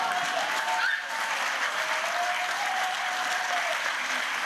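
Audience applauding steadily, with a few voices calling out over the clapping.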